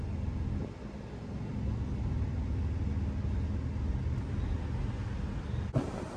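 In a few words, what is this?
car engine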